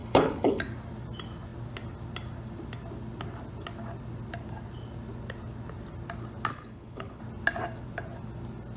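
Tomato puree frying in hot oil in a pot: a steady sizzle broken by frequent sharp pops and crackles of spattering oil, the loudest a little under half a second in and about seven and a half seconds in.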